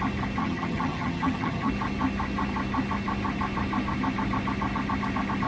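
A machine running: a steady hum with a higher tone that pulses regularly several times a second.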